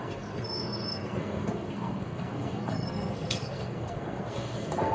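MTR M-Train electric multiple unit running slowly with a steady rumble, with two faint, brief high squeals. Near the end a loud two-tone door chime starts as the train stops and its doors open.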